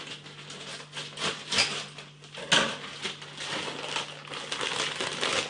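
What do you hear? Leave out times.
Plastic bag of frozen fries being handled, crinkling in irregular crackles.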